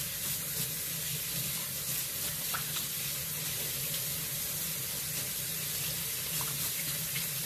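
Tap water running steadily from a faucet into a sink while hands are washed under it.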